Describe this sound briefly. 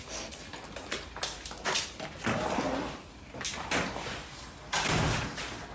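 A door being handled: a string of clicks and knocks.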